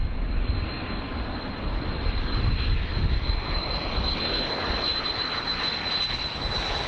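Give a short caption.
Boeing 727's three Pratt & Whitney JT8D turbofans on landing approach: a loud jet rumble with a thin high whine that holds steady.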